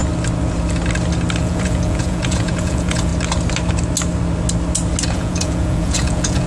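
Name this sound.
wiping and handling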